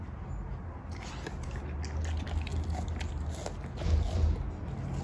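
A dog chewing a chunk of raw meat, with irregular mouth clicks and smacks that start about a second in and are a little louder around four seconds in. A low steady hum runs underneath.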